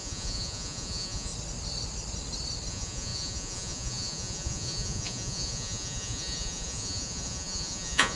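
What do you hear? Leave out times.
Steady chorus of crickets and other insects.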